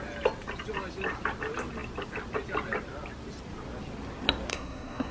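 Milk glugging and splashing as it is poured from a carton into a glass tumbler, for about three and a half seconds. Then a knife and fork cutting French toast, with a sharp click of cutlery against the plate about four and a half seconds in.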